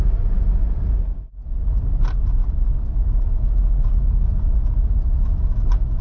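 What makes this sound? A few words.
car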